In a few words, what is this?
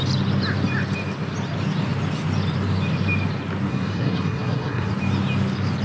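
ambience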